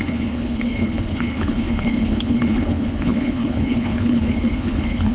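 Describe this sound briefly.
Mother cat purring steadily while her kittens nurse.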